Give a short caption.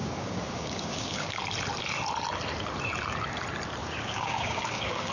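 Water being poured from a stainless steel camping pot into a glass French press, and coffee being poured into a ceramic mug: liquid splashing and trickling in several separate pours.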